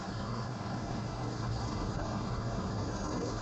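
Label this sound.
room tone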